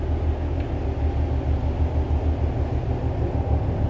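A steady low background rumble with no distinct events.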